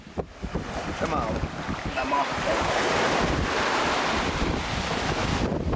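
Wind buffeting the microphone, a rumbling rush that grows louder and steadier from about one and a half seconds in. Brief faint voice sounds come through early on.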